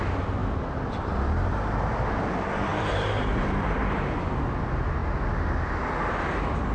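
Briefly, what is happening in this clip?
Steady road and engine noise of a car driving, with about four oncoming vehicles swelling past and fading.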